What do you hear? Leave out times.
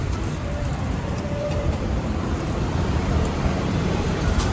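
Steady low rumble of street background noise.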